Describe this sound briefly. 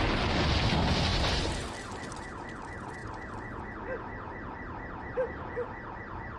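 Bazooka blast.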